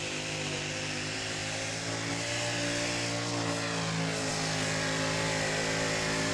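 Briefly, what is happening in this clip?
Engine running steadily at fairly high revs, a loud, even drone.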